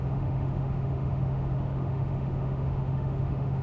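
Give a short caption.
Computer fan running steadily: a strong low hum over an even rushing noise, with no change in speed.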